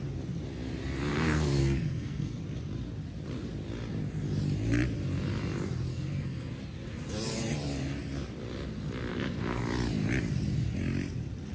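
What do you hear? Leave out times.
Dirt bikes racing past one after another, their engines revving up and down through the gears as each accelerates by. Several engines overlap, with about half a dozen louder passes close by.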